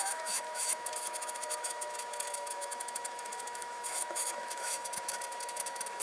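Sharpie permanent marker scratching and squeaking on paper in many quick, short strokes while inking over pencil lines; faint.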